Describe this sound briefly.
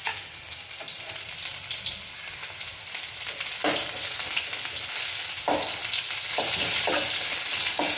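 Sliced shallots and dried red chillies sizzling steadily in hot coconut oil with mustard seeds in a metal kadai, the tempering for a curry.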